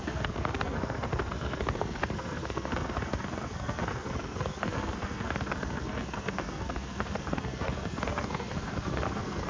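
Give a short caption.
Heavy wind buffeting the microphone over a steady low motor rumble, which keeps going without a break.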